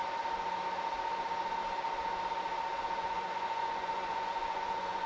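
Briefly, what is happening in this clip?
A steady machine-like drone with one high whine held over hiss, switching on abruptly and cutting off sharply.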